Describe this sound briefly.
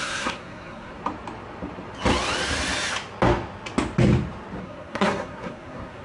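Power screwdriver backing out the Phillips screws that hold a vacuum cleaner's plastic top cover.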